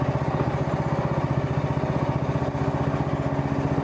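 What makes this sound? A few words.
excavator engine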